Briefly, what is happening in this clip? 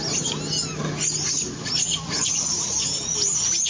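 Infant long-tailed macaques squealing and screeching: a rapid string of short, high-pitched calls that slide up and down in pitch.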